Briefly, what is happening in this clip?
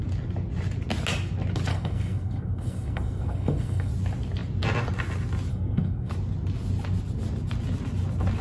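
Paper being folded and creased by hand on a tabletop: soft rustling and scraping over a steady low hum.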